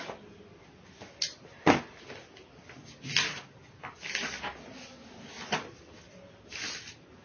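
A few brief rustles and soft knocks from someone moving and handling things close to the microphone, with one sharper click about one and a half seconds in.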